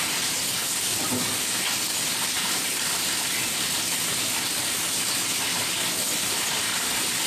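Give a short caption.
Steady background hiss, with a few faint ticks.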